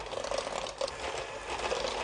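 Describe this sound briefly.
Electric hand mixer running, its beaters churning eggs and vanilla into creamed butter and sugar and clattering against the stainless steel bowl, with a steady motor whine.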